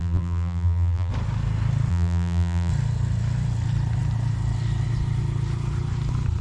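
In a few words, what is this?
engine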